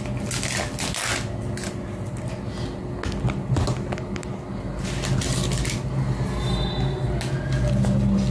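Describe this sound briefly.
Quick irregular clicks and rattles from handling a foil instant-coffee sachet and a metal spoon in a stainless steel mug.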